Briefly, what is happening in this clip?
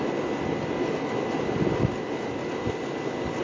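Long Island Rail Road diesel train led by a DM30AC locomotive running.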